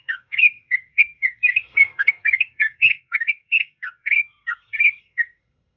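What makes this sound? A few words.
bulbul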